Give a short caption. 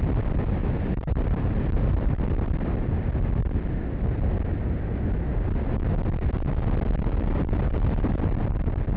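Loud, steady wind rush on the microphone of a camera mounted on a radio-controlled model plane in flight, mixed with the drone of the plane's motor and propeller.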